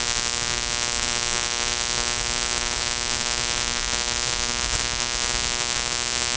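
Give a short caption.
Steady electrical mains hum: a buzz made of many evenly spaced tones over a layer of hiss, unchanging throughout.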